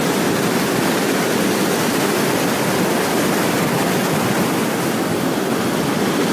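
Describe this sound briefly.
Ocean surf breaking and washing around a rock jetty.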